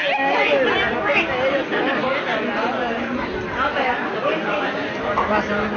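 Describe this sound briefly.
Many people talking at once: a steady hubbub of overlapping conversation from a seated crowd, with no single voice standing out.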